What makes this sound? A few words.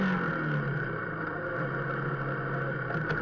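motorcycle engine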